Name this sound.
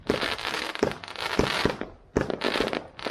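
fireworks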